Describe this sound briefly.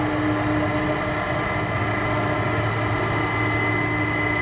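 Boeing 767-300ER's twin turbofan engines running steadily as the airliner rolls along the runway: a constant high whine over a low hum and roar, with no change in thrust.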